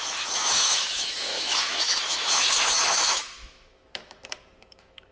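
Compressed air hissing from an air blowgun for about three and a half seconds, then fading out, followed by a few light clicks.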